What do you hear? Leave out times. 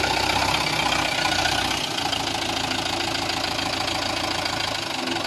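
Mahindra Yuvo tractor's diesel engine running steadily.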